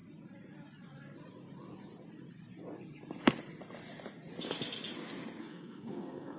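Steady high-pitched buzzing of insects, with a single sharp click about three seconds in.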